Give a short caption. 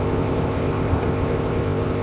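Diamond DA40's four-cylinder Lycoming engine and propeller running steadily at climb power just after takeoff, heard inside the cockpit.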